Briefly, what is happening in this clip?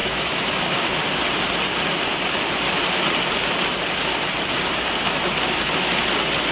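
Heavy rain falling on a car's roof and windshield, heard from inside the cabin.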